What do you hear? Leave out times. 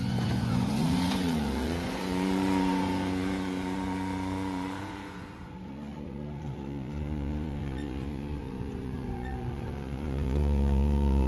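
Can-Am Maverick X3 Max X RS Turbo RR side-by-side's turbocharged three-cylinder engine revving up and down under load as it climbs steep rock.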